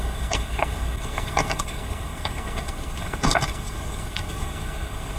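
Utility knife whittling a small piece of maple: quiet, with a few sharp clicks as the blade cuts, the loudest about three and a half seconds in.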